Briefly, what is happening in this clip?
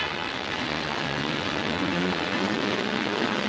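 City street traffic.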